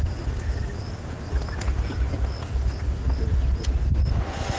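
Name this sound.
insect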